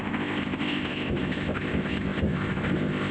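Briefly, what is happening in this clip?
Radio-controlled scale model helicopter running steadily, its rotor and motor making a loud hum.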